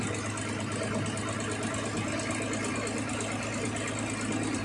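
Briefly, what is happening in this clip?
An engine running steadily, a continuous hum with a fast mechanical clatter.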